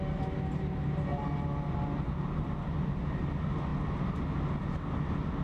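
Steady running noise heard inside a car of an E4 series Max double-deck Shinkansen: an even, low rumble from the train moving along the track.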